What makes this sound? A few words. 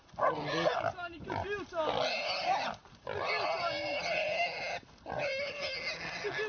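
pig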